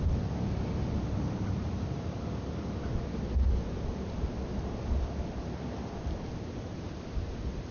Birds and insects in the wood. This was not recorded on the soundwalk on the World Listening Day, but the day after the 19th july. The WLD was rather windy so I want to include one recording with less surrounding wind in this collection, just to give an idea. The wind is really changing all the soundscape in the woods and surroundings.